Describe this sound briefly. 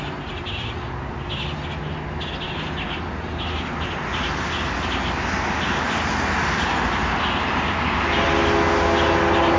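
CSX GE diesel freight locomotive approaching, its engine rumble growing steadily louder.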